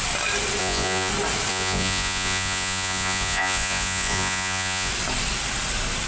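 French fries sizzling steadily in hot oil in a frying pan, with a few light clinks of a metal slotted spoon against the pan as the fries are scooped out.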